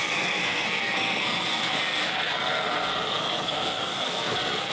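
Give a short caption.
8x8 scale RC trial truck running steadily with an engine-like sound as it crawls over rocks.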